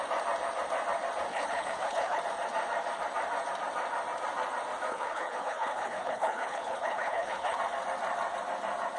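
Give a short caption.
HO scale model steam train running on the layout.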